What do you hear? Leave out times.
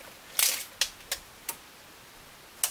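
Scattered sharp clicks and taps of hand tools being handled while felt is measured and cut.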